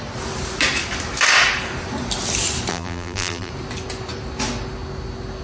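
Light workshop handling noise as tools and a cooling fan are moved about on a sheet-metal fan shroud. There are a few small clicks, a short sharp scrape about one and a half seconds in, then scattered soft ticks over a faint steady hum.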